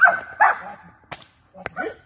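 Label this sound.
dog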